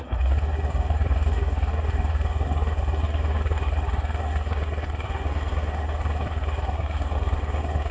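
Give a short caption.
A 1992 Sea-Doo GTS jet ski's two-stroke engine starting suddenly and running loud and steady out of the water, started to check for water in the engine.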